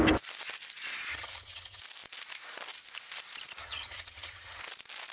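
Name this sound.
wind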